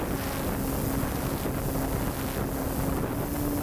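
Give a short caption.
RC model plane's motor and propeller in flight, a steady drone that shifts slightly in pitch, heard from a camera mounted on the plane. Heavy wind rushing over the onboard microphone.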